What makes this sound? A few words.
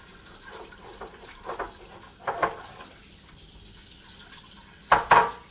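water tap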